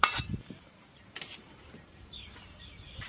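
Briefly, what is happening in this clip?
Metal spatula and spoon clinking and scraping against a steel wok and tray.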